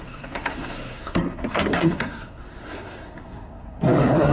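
A few knocks and clanks of a home-made truck-bed boat loader's parts being handled and lowered, then a loud rough noise for under a second near the end.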